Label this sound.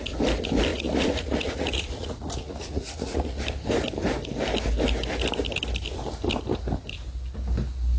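towel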